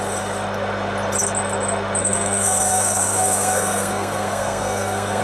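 Metal lathe motor running steadily as a 5 mm twist drill in the tailstock chuck bores a deep hole into a spinning brass pump body. A high hiss from the cut comes and goes, strongest from about two to three and a half seconds in.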